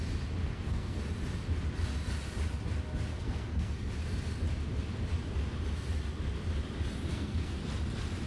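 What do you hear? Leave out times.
Open-top freight cars of a CSX freight train rolling past close by, a loud, steady low rumble of steel wheels on the rails.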